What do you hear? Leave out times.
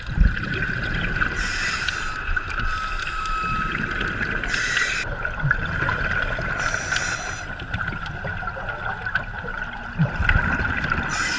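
Underwater recording of a scuba diver breathing.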